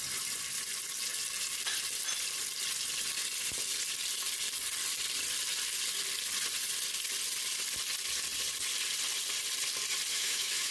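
Small pieces of beef sizzling steadily in hot oil in a stainless steel pot as they are stirred with a spatula, with a couple of light knocks of the spatula against the pot.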